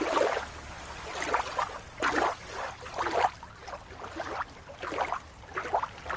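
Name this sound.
water splashing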